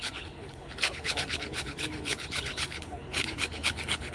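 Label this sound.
bark scraping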